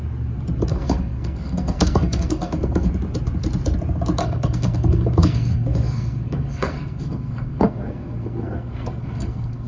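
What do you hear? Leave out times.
Typing on a laptop keyboard: an irregular run of soft key clicks, over a low steady hum.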